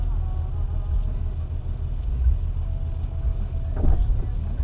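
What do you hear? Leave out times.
Off-road vehicle heard from inside its cabin as it drives slowly along a snowy, rutted trail: a steady low rumble from the engine and drivetrain, with scattered knocks and thumps as it goes over bumps.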